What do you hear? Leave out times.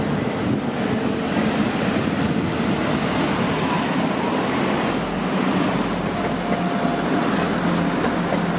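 Class 175 Coradia diesel multiple unit, with Cummins diesel engines under the cars, running past with a steady engine rumble.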